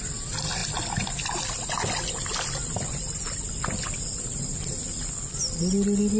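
A hooked tilapia splashing and thrashing at the water surface as it is reeled in to the bank. Near the end a held, pitched cry, the loudest sound, rises in and holds for about a second and a half.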